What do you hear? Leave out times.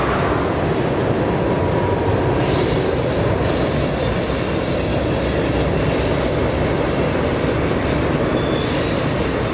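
Freight train of tank cars rolling across a steel girder bridge: a steady rumble of wheels on rail, with brief high-pitched wheel squeals coming and going throughout.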